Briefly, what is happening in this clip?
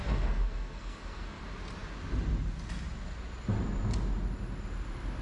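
Low rumble of road traffic crossing the concrete bridge deck overhead.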